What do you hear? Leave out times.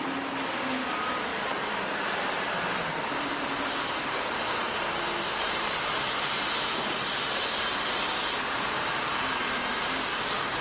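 Caterpillar 972M wheel loader's diesel engine running steadily as the machine works.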